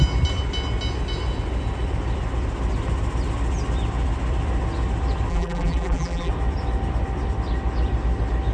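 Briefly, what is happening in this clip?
Diesel train at a station.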